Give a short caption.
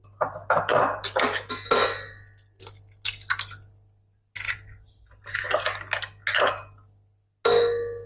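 Raw eggs cracked one by one against the rim of a stainless steel mixing bowl: clusters of sharp taps and the crackle of the shells being pulled apart.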